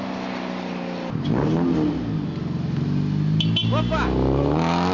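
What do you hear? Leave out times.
Performance car engines revving and accelerating hard, beginning with a Nissan 350Z's V6: the engine note climbs in repeated sweeps as it pulls away through the gears.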